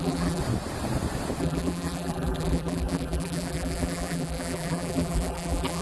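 Wind buffeting the microphone with surf washing on the shore behind it, a steady rough rumble.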